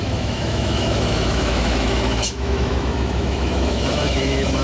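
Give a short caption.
Heavy diesel trucks and a bus passing close by, with engines running and road traffic noise.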